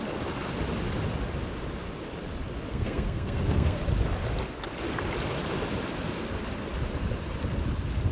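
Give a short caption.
Sea waves surging and washing over a rocky shore platform, with wind gusting on the microphone.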